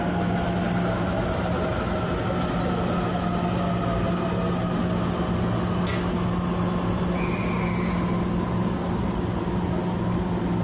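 Trains at a station platform: a steady low hum with a fainter whine that slowly falls in pitch. A single sharp click comes about six seconds in.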